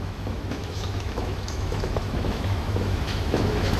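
Steady low hum and room noise of a large hall's sound system, with a few faint footsteps on the stage boards.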